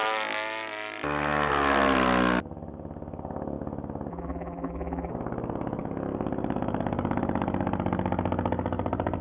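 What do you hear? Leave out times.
RC model airplane's engine and propeller in flight, running steadily.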